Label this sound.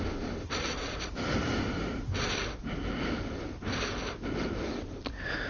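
breathing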